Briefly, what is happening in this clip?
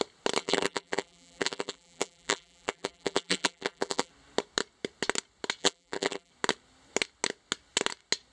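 Pot of freshly popped popcorn in hot pork fat crackling.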